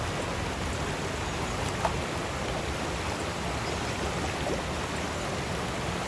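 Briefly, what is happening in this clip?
Shallow rocky stream running over stones: a steady, even wash of rippling water.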